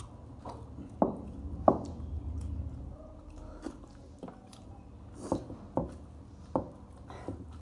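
A person chewing a mouthful of pork chop and rice, with wet mouth smacks and a string of sharp clicks. The two loudest clicks come about a half and one and a half seconds in.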